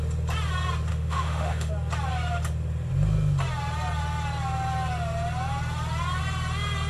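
A vehicle engine idles with a steady low hum and swells briefly about two and a half seconds in. Over it are short pitched phrases, then a long high tone held for about four seconds that slowly dips in pitch and rises again.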